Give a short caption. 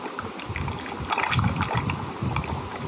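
Gurgling, sloshing water, with irregular low thuds throughout.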